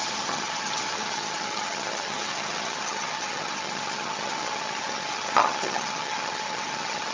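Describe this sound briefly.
Chopped onions and whole spices frying in oil in an aluminium pot.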